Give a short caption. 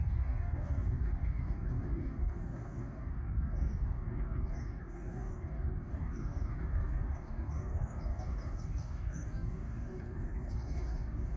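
Low rumble of a train easing away.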